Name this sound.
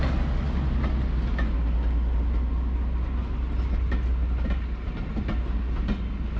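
diesel train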